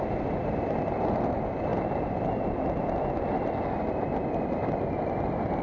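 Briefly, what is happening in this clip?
Suzuki DR 600 single-cylinder four-stroke motorcycle riding at a steady road speed, its engine mixed into a loud, even rush of wind and road noise.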